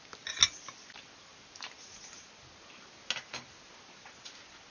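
Cutlery and dishes clinking at a meal table: a few sharp light clicks, the loudest about half a second in and two more close together about three seconds in.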